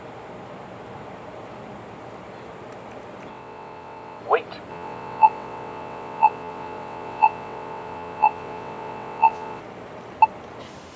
Ave, New York, NY, USA - Wait, audible crosswalk signal
An audible crosswalk signal, NYC.